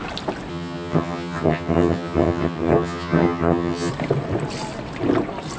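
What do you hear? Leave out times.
Scattered knocks, clunks and creaks of a wooden outrigger boat's hull and gear being handled, over a steady hiss of wind and water.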